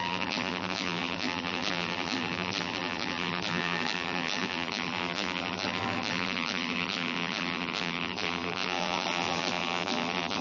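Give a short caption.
Engine of a concrete mixer with bucket hoist running steadily during a roof slab pour.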